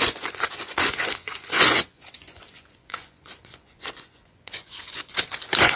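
A Topps Champions League sticker packet being torn open by hand: short paper rips about a half and one and a half seconds in, a quieter stretch of small rustles, then a louder run of tearing near the end as the wrapper is pulled apart.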